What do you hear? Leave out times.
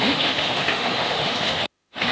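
Chicken gravy curry simmering in a pan on the stove, a steady bubbling and sizzling.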